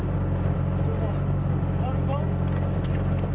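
Rally car engine idling steadily, heard from inside the cabin, with faint voices in the background.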